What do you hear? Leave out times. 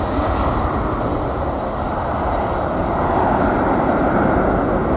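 Boeing C-17 Globemaster III's four Pratt & Whitney F117 turbofans at takeoff power through the takeoff roll and lift-off: a steady, heavy jet roar with a deep rumble.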